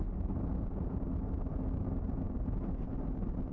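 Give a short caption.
Steady engine drone and road noise from inside a moving vehicle's cabin, with a low hum holding an even pitch.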